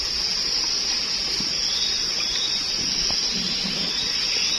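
Steady high-pitched drone of insects, unbroken, with a faint tick about three seconds in.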